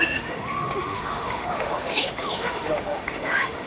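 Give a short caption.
Indistinct voices of players and spectators talking and calling out around the field, with no clear words.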